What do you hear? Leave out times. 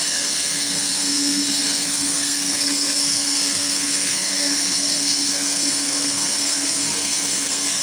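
Wood-Mizer LX250 band sawmill running: a steady high-pitched whine over a steady hum from the running saw head.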